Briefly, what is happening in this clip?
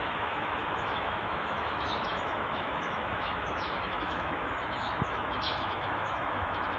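Passenger train hauled by a Korail 8200-class electric locomotive approaching along the track: a steady rumble that builds slightly as it draws nearer. Birds chirp over it throughout.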